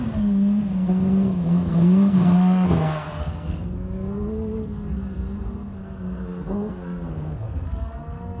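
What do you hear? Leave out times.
Off-road race vehicles' engines on a dirt course. A race truck revs hard and passes close.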